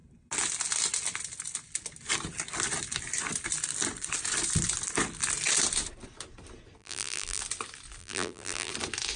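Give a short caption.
Clear slime being stretched and squeezed by hand. It starts with faint sticky clicks and pops.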